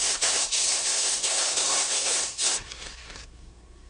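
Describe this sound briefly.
Die grinder with a long-shank burr, grinding a clearance notch into a Harley M8's big-bore cylinder on the bike.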